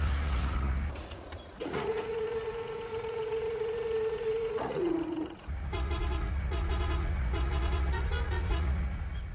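Vehicle horn over engine rumble: one long horn blast of about three seconds that sags in pitch as it ends, then a run of short toots.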